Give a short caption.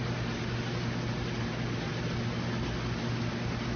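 Steady rush of moving water from an aquarium system, with a low steady hum underneath.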